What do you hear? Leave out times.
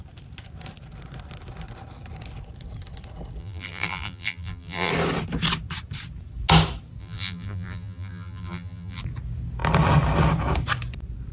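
Leather being cut and worked with hand tools: about four scraping, tearing strokes of a blade or chisel through leather.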